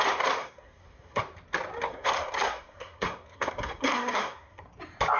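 Foam-dart blasters being worked: an irregular run of about a dozen sharp plastic clacks and short pops.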